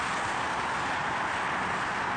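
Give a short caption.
Steady highway traffic noise from cars and trucks passing below.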